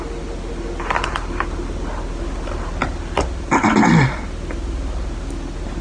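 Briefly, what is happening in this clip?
A woman eating a chunk of cornstarch, with dry, sharp crunches in the mouth: a few single crunches.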